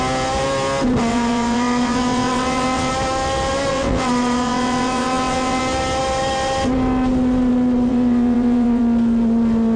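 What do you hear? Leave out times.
Supercharged Honda K24 four-cylinder of a race-prepared Civic at full throttle, heard from inside the cabin.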